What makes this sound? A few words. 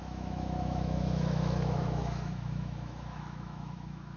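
vehicle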